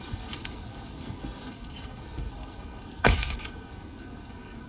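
A car door shutting with a single loud thud about three seconds in, as the occupant climbs out of the parked car, over a steady low rumble inside the cabin.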